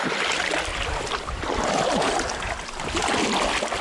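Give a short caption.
Legs wading through knee-deep seawater, splashing and sloshing at a walking pace.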